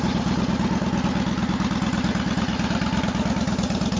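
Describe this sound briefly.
2010 Victory 8-Ball Hammer's 100-cubic-inch V-twin idling steadily through an upgraded aftermarket exhaust that has a little volume to it.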